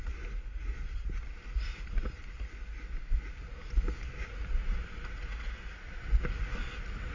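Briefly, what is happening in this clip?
Water rushing and splashing around a stand-up paddleboard on ocean waves.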